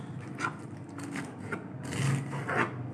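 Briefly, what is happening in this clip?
Chef's knife chopping fresh spinach on a plastic cutting board.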